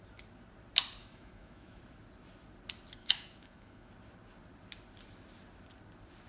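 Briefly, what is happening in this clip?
Sharp metallic clicks of a double-action revolver's action being worked by hand: about seven clicks at uneven intervals, some in quick pairs.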